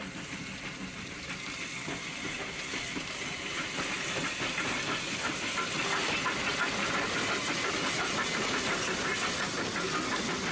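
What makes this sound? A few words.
steam train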